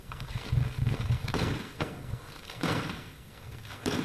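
Left jabs thrown from a stationary stance, smacking into a boxing trainer's pads: sharp single smacks, roughly one a second.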